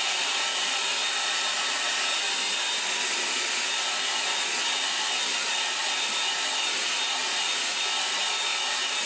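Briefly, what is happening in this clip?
Handheld hair dryer blowing steadily, drying wet watercolour paint: an even rush of air with a thin high whine held through.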